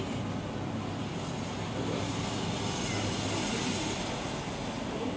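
Distant road traffic heard from high above the street: a steady low hum with a wash of passing vehicles that swells in the middle.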